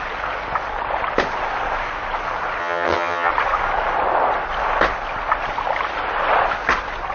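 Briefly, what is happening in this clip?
Lashes of a cat-o'-nine-tails in a flogging.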